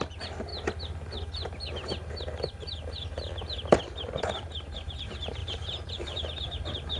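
Week-old Jumbo Blitar Muscovy ducklings peeping inside a ventilated cardboard shipping box: a rapid, unbroken stream of high, short peeps, several a second. Cardboard is handled as the box is opened, with a sharp snap about three and a half seconds in.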